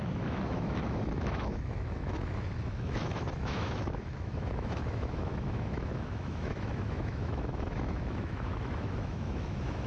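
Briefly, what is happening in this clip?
Wind buffeting the microphone on a speedboat running at speed over open water, over the steady drone of its engine.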